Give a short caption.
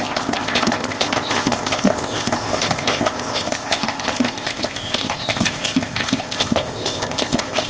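A large dog lapping water from a plastic bucket in a quick, steady rhythm of wet laps and splashes that does not let up. The owner puts the nonstop drinking down to psychogenic polydipsia, excessive thirst.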